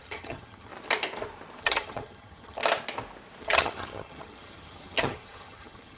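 Cushions being set down and patted on a leather sofa: a series of about six short rustles, each with a soft thump, roughly a second apart.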